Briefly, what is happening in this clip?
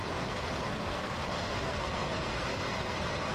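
Gullfoss waterfall on the Hvítá river.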